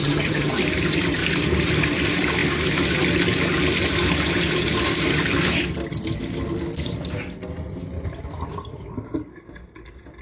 Sound effects > Objects / House appliances
WATRPlmb-Samsung Galaxy Smartphone, CU Sink Turn On, Run, Off, Drain Nicholas Judy TDC
A sink turn on, run, off and drain. Recorded at Cold Harbor Family Medicine.